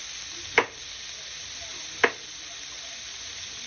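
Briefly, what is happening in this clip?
Sliced turkey sausage sizzling steadily in a frying pan.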